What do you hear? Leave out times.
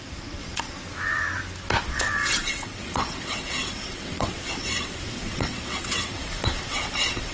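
Heavy cleaver chopping boneless mutton on a wooden log chopping block.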